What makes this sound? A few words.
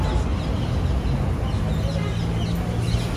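hum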